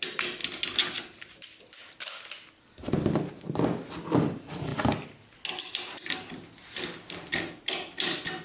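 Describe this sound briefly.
Hand tools loosening the trolley on a chain-drive garage door opener rail: irregular metal clicks and knocks.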